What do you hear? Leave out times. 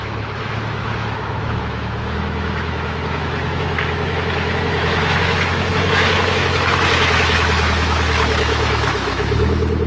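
Small four-by-four engine running at low revs as the vehicle drives slowly over grass toward the camera.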